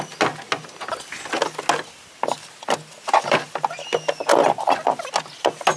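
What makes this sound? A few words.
rocks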